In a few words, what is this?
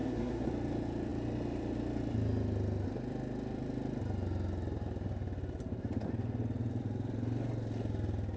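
ATV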